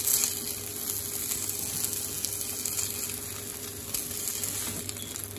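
Hot oil sizzling steadily in a cast iron skillet, with small pieces of whiting still frying in it, over a steady low hum.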